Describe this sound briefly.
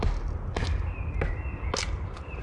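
An axe chopping into wood.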